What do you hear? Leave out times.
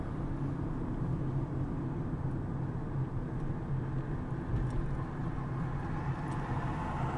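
A car's engine and road noise heard from inside the cabin while driving: a steady low drone.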